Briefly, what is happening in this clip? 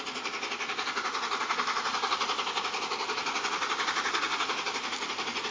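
Peppercorn A1 Pacific steam locomotive Tornado, a three-cylinder 4-6-2, approaching and passing with its train.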